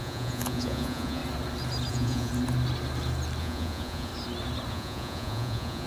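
Low, steady engine hum that swells and fades a little, with a faint click about half a second in.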